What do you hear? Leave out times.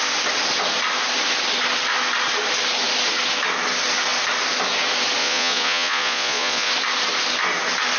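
Automatic four-lane shot glass filling machine running: a constant clatter of shot glasses knocking along the conveyors and chute, over a steady machine hum and hiss.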